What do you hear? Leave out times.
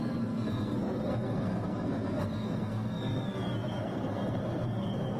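Yutong E12 electric bus driving, heard from inside the cabin in a sped-up recording.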